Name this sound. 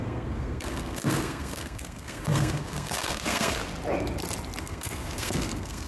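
ratchet wrench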